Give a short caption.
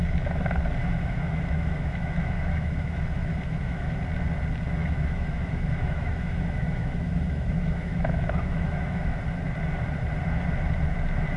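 Train running at speed, heard from inside the driving cab: a steady, even rumble with a steady whine held above it.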